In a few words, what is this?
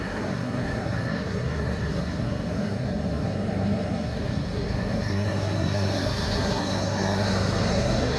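engine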